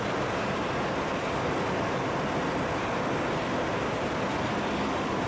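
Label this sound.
factory machinery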